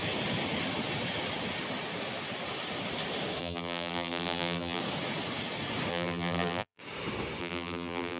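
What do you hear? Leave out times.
Steady wash of small waves breaking on a sandy beach.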